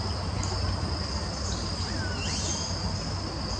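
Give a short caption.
Steady forest insect chorus, a constant high-pitched drone.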